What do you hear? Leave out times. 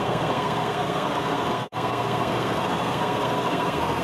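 Drill press drilling a hole through two stacked steel knife blanks held in a fixture.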